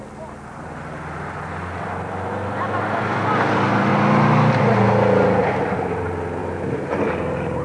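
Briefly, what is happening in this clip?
Rally car engine running hard as the car charges down a dirt stage toward and past the spectators.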